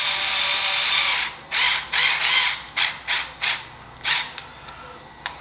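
Small cordless electric screwdriver running for about a second and a half, then in a string of short bursts as it drives a small screw tight on a speargun muzzle eye.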